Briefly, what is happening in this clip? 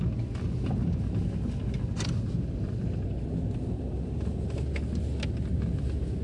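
Car driving slowly on a dirt track, heard from inside the cabin: a steady low engine and tyre rumble with a few light clicks, getting slightly louder over the stretch.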